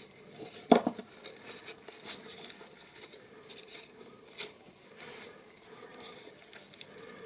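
Gloved hands handling raw bacon and a sausage on a plate: soft rustling and scattered small clicks and taps, with one sharper tap a little under a second in.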